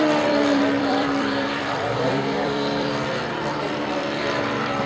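Saito 1.20 four-stroke glow engine of a radio-controlled aerobatic model plane running in flight, a steady drone whose pitch dips slightly in the first second or so.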